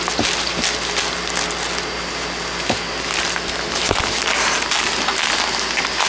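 Scuffling, rustling and scattered light knocks as an Italian Greyhound tugs and wrestles a plush duck toy, with one sharper knock about four seconds in.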